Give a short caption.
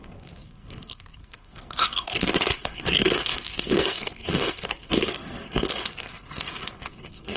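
Doritos Roulette tortilla chips being crunched and chewed in the mouth.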